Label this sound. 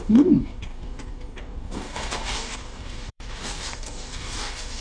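chewing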